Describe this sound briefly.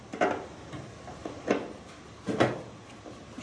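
Irregular clicks and knocks of small screws and a Phillips screwdriver against a sheet-metal microwave cover as the cover screws are put back in. There are about six sharp hits.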